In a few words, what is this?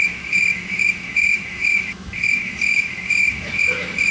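cricket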